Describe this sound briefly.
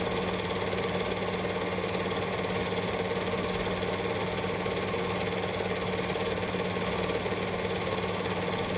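Cine film projector running: a steady mechanical whirr and clatter from the film transport, with a low hum underneath.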